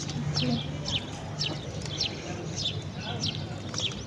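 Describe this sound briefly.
Small birds chirping over and over.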